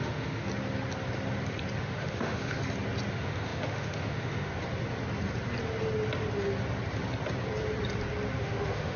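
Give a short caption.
Close-up eating sounds: a man picking fried fish apart with his fingers and chewing, soft wet mouth and food sounds with a couple of sharp small clicks, over a steady low hum.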